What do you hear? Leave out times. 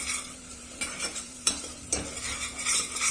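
Metal spoon stirring and scraping onions and ginger-garlic paste frying in butter in a pressure cooker, with a light sizzle, over a steady low hum.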